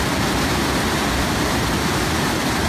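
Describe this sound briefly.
Steady rush of whitewater from a waterfall and mountain torrent tumbling over rocks.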